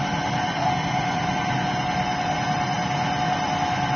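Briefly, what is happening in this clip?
Crane-mounted grapple saw running with a steady high whine as its chainsaw bar works on the trunk, over the low rumble of the crane truck's engine.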